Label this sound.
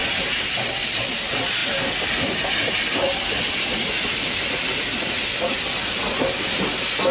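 steam locomotive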